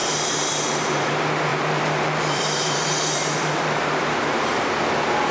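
Forrest Model 480i horizontal band saw running without cutting: a steady low motor hum with a high-pitched whine from the blade that swells about half a second in and again about two and a half seconds in.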